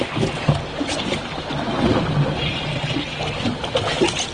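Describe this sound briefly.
Wind and sea water washing against the hull of a drifting boat, with a low hum that comes and goes and a few sharp knocks.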